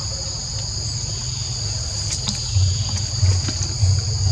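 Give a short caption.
Steady high-pitched drone of insects in the surrounding vegetation, two constant tones that never break. Under it is a low rumble.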